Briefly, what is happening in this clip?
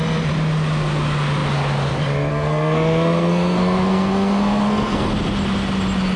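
Suzuki GSX-S1000's inline-four engine heard onboard while riding at steady road speed, over wind noise.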